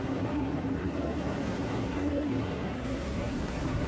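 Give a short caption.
Double-stack container well cars of a CSX intermodal freight train rolling past steadily, their wheels running on the rails.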